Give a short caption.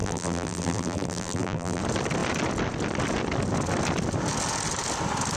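Road bike coasting fast downhill: the rear freewheel hub ticking, with frequent clicks and rattles over a steady rush of wind on the microphone.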